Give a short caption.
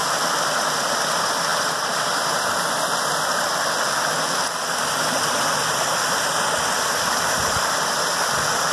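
Small landscaped waterfall: water spilling down over boulder ledges into a pond, a steady rushing splash.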